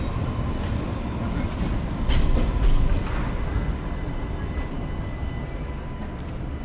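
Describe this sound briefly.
A train or tram rolling past with a steady rumble and a faint steady whine.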